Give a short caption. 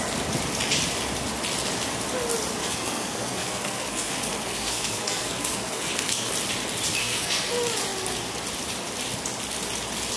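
Steady rain: an even hiss dotted with many tiny clicks, with a few faint short glides in pitch.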